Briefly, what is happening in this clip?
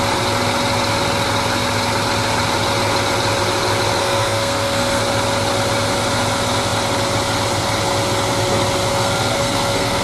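Scania G450 truck's straight-six diesel engine running steadily while it drives the hydraulics of its Palfinger loader crane as the boom is lowered and extended.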